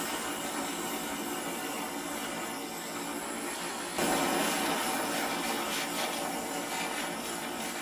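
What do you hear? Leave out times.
Cordless drill run in a series of short bursts, turning a rod to wind steel wire into a coil spring.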